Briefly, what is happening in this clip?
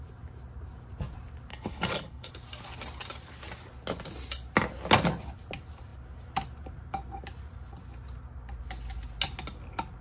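Steel tire spoons clicking, clacking and scraping against the rim of a scooter's rear hub motor as a knobby tire is levered onto it, in irregular bursts.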